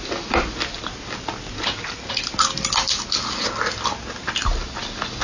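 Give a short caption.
Close-miked chewing and biting of raw marinated shrimp, with wet mouth clicks and small crunches of shell scattered throughout.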